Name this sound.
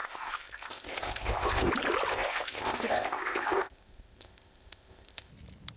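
kayak paddle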